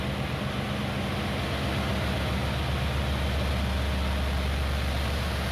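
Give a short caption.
Taiwan Railways R101 diesel-electric locomotive's engine running loud as it pulls its train slowly away and draws past.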